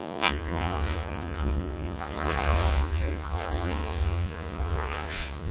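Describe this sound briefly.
Kayak paddle strokes splashing in the water, several times.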